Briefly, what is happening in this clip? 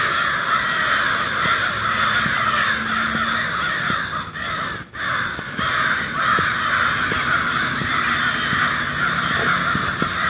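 A large flock of crows cawing all at once, a dense, continuous, very loud chorus of overlapping caws.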